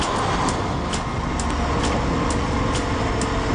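Steady, loud engine, wind and road noise of a motorcycle riding at speed through a road tunnel.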